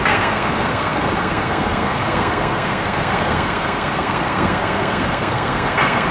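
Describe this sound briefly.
Vacuum cleaner motor running with a steady whirring hiss.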